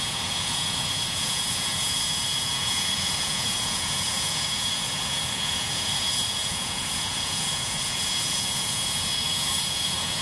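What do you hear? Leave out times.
Airbus EC135 T3 helicopter's twin turboshaft engines and rotor running steadily while it sits on the ground, a high turbine whine over an even rush.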